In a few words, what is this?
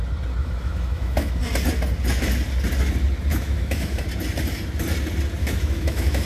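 freight train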